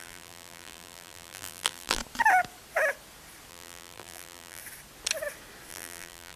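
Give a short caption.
Sleeping pit bull puppy chirping in its sleep.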